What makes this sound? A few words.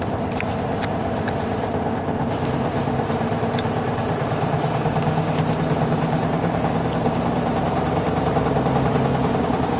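motor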